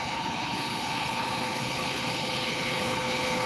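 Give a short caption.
Air-conditioner outdoor unit running, its compressor and condenser fan motor going together: a steady rushing noise with a few steady hums.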